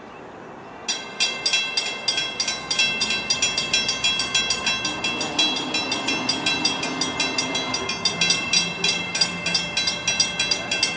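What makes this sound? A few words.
crossing bell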